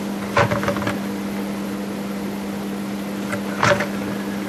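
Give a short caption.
A few faint clicks and taps from a soldering iron and a 3D-printed LED-strip core being handled on a work mat.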